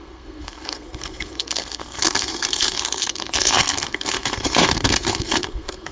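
Foil wrapper of a Topps Chrome Update baseball card pack being torn open and crinkled by hand: a quick run of crackling rustles that builds about one and a half seconds in and stops shortly before the end.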